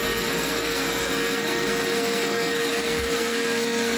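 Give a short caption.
Roborock S5 robot vacuum running on carpet in spot-clean mode: a steady motor hum with a constant hiss.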